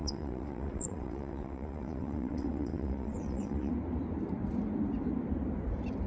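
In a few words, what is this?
outdoor ambience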